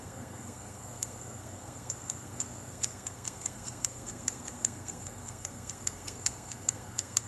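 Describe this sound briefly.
Computer keyboard keys being pressed.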